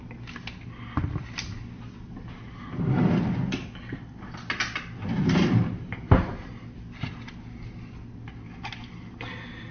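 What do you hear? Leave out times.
Handling noise of containers on a kitchen counter: scattered knocks and clicks as plastic tubs and cups are set down and picked up.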